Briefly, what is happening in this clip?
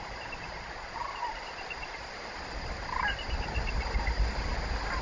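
A flock of sandhill cranes calling in flight.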